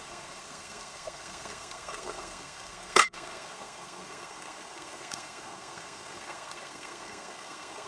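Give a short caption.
Rocky stream flowing steadily over stones, a constant rushing of water.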